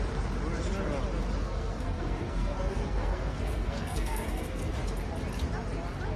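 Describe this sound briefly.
Crowd chatter: several people's voices talking at once, none clearly, over a steady low rumble.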